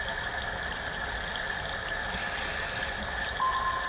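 Steady watery rushing ambience, with a brief high tone a little past halfway and a steady lower tone that comes in near the end.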